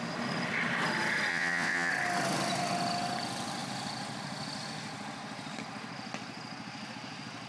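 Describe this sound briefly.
Go-kart engines running as karts lap the track. The sound swells and fades in several pass-bys, the pitch falling as each kart goes past.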